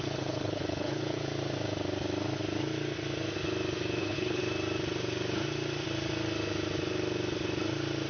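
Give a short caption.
Yamaha XS500 parallel-twin motorcycle engine running.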